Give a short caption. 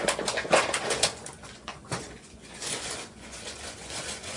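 Clear plastic packaging crinkling and rustling in irregular bursts as a bundle of twine is unwrapped by hand.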